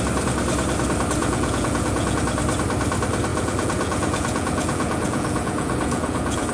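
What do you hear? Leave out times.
Electrolux Turbo 15 kg top-loading washing machine in its spin cycle, the basket whirling at speed with a steady low hum from motor and drum.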